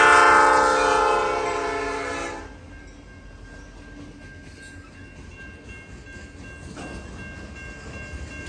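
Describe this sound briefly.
Canadian National freight locomotive's air horn sounding four blasts as it approaches, the last the longest and loudest, over a bell ringing rapidly and the low rumble of the train. After the horn stops, the bell fades and the freight cars roll past with a quieter steady rumble.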